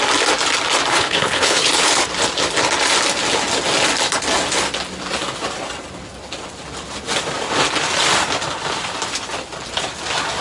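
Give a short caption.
Shipping packaging crinkling and rustling in irregular bursts as a package is opened by hand.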